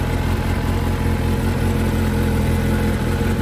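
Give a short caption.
Kawasaki ZX-10R's 998 cc inline-four idling steadily through an Akrapovic exhaust.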